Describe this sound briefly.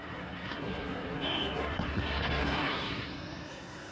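A vehicle passing on the highway.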